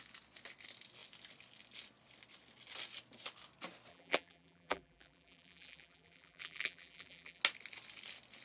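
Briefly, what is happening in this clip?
Plastic wrapping of a trading card box and its packs being torn open and crinkled, with crackling broken by sharp snaps.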